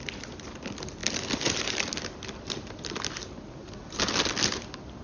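Clear cellophane candy wrapper crinkling as it is handled and pulled open around a chocolate figure, in two main bursts: about a second in and again about four seconds in.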